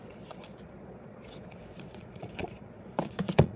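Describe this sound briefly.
Photocards and packaging handled close up.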